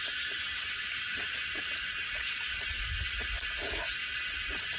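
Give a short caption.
A person eating from a bowl with chopsticks: scattered chewing and slurping with occasional small clicks, over a steady high hiss.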